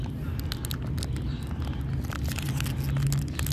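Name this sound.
candy wrapper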